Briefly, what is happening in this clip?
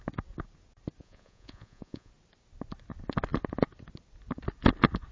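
Handling noise from a GoPro strapped to a Weimaraner's back in a Fetch harness: the camera mount rubbing and knocking against the harness and the dog's body as the dog moves, an irregular run of scrapes and knocks with low rumble.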